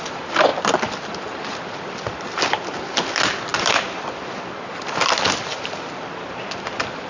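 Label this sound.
twigs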